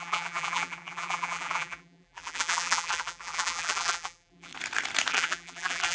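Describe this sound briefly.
Magnetic 3x3 speed cubes turned fast by hand.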